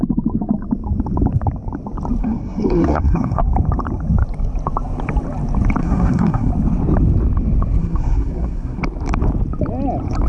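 Freestyle swimming heard through a camera held underwater: a muffled churning of arm strokes, kicks and exhaled bubbles, with many small clicks and pops. Near the end the camera breaks the surface and the sound opens up.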